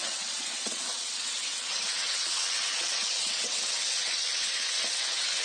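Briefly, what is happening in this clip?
Cauliflower and potato pieces sizzling as they fry in hot spiced oil in a wok, starting with a sharp hiss as they go in. A metal spatula stirring them clicks against the pan now and then.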